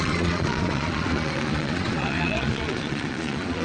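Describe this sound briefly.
City street ambience: people's voices mixed with passing traffic and a steady low engine hum.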